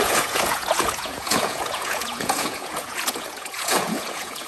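Water splashing and sloshing in irregular bursts as people wade through a shallow, muddy pond, driving fish toward a cast net.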